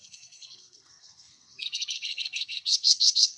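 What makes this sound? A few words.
songbird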